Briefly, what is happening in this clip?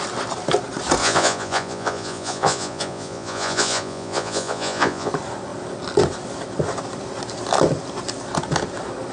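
A Siamese cat clawing, batting and biting at an empty box: irregular scratches, crinkles and sharp taps, coming in quick clusters with short gaps between them.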